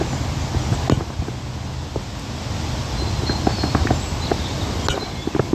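Low steady outdoor rush under two sharp clicks, about a second in and near the end, with a few softer ticks between and after them.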